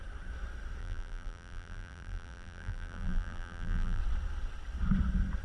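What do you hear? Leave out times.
Sea water lapping against a sit-on-top fishing kayak's hull as it drifts, under a low wind rumble on the microphone.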